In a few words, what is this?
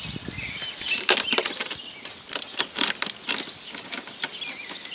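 keys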